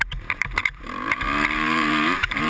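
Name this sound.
dirt bike engine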